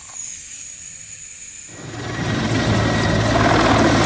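A toy military helicopter's spinning rotor with a thin, high electric whine for about two seconds. Then it switches suddenly to a real military helicopter flying low, much louder, with dense rotor noise over a steady low throb.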